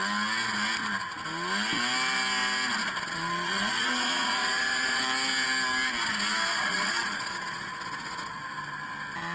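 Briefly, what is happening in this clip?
Two-stroke snowmobile engine heard close up from the rider's seat, revving up and down with the throttle.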